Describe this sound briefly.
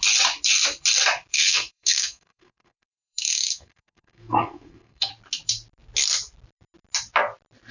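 A ratchet wrench working a 19 mm turret clamp bolt on a Bridgeport milling machine.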